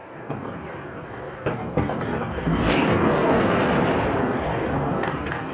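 A tank hit and erupting in fire: a loud rushing blast starts suddenly about two and a half seconds in and slowly dies away. A few sharp cracks of gunfire come before it and again near the end.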